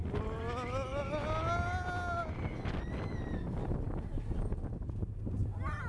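A rider's long whoop that wavers and rises in pitch, over the steady rumble of a mine-train roller coaster running on its track, with wind buffeting the microphone. A fainter, high-pitched call follows about two and a half seconds in.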